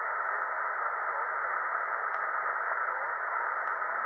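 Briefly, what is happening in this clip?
Tecsun PL-365 portable receiver tuned to 14238 kHz in the 20 m band, putting out a steady hiss of static from its speaker in a pause between the operators' transmissions.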